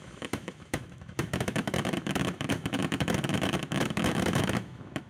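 Aerial fireworks shells bursting: a rapid run of loud bangs with dense crackling that dies away near the end.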